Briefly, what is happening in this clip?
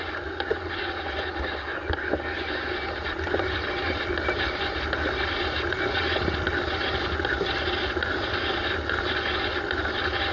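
Steady wind rush and rolling noise picked up by a race motorcycle's onboard camera, with a low hum underneath and faint regular ticks; the engine is not being revved, its rev counter near the bottom of the scale.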